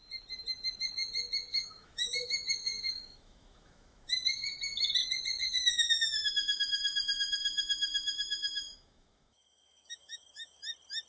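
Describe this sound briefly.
Pied goshawk calling. First comes a fast run of high, piping notes that slide down in pitch.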